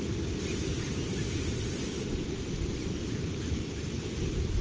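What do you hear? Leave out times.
Waterfall and cascading mountain stream rushing, a loud steady roar of water.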